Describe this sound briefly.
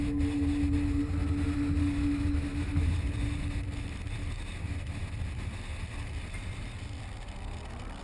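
A vehicle driving at speed on a highway.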